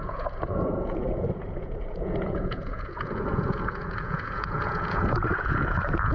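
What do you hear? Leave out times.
Water sound recorded in the sea.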